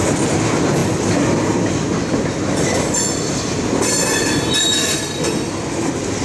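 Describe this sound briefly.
Freight train's tank cars rolling past, steel wheels clacking and squealing on the rails.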